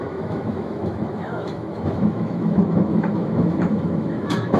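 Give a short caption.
Heritage electric streetcar rolling along its rails, heard from inside the car: a steady running rumble.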